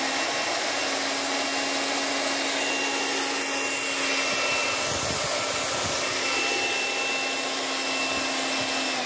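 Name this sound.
air blower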